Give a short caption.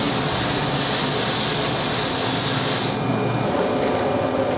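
Abrasive blast cabinet running with a steady machine hum, its air-blast nozzle hissing in long blasts.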